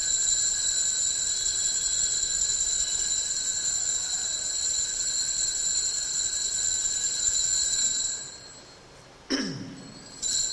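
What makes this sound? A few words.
bell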